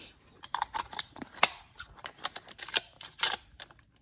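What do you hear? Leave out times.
Handling noise from a Mossberg .243 rifle on its rest.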